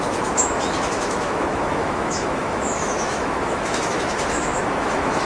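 Small songbird giving about five short, thin, very high calls, spaced out over a few seconds, one of them a short falling note. Underneath is a steady background hiss.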